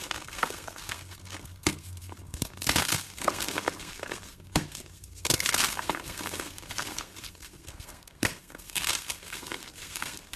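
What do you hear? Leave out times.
Hands crushing soft, crispy freshie blocks (gym chalk blocks) coated in neon powder: repeated crunching and crumbling with sharp little cracks.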